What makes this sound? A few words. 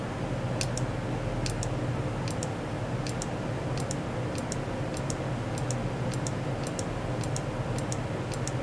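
computer mouse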